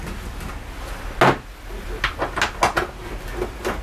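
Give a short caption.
Hand-tool work on the 10 mm bolts of a ZF 5HP18 gearbox's oil pan.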